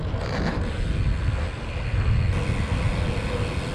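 Wind buffeting the microphone of a bike-mounted action camera while cycling along a road, a steady low rumble with a brief hiss about half a second in.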